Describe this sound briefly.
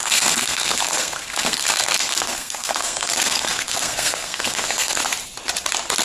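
A glossy plastic Basilur black tea pouch crinkling as it is handled and turned over in the hands.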